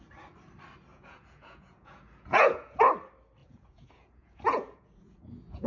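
Boxer dog panting, with short barks: two close together about halfway through, another a little later, and a softer one near the end.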